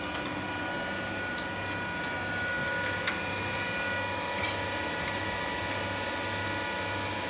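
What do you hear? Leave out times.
Hempel HH5 automatic wood-turning lathe running, its cutters working a spinning wooden blank, with a steady machine whine.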